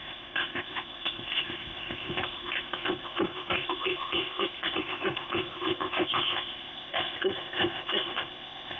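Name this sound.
bamboo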